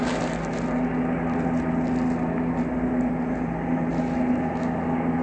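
A steady low electrical hum with a faint haze of background noise.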